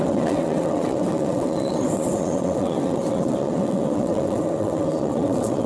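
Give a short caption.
Inside a London Underground Circle Line carriage on the move: the steady rumble and rattle of the train running on the track.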